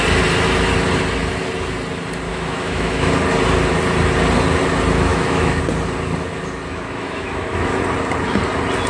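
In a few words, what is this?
engine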